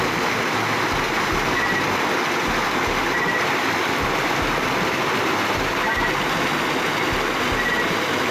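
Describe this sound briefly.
Water gushing out of a large pipe outlet and churning into a pool, a steady loud rush.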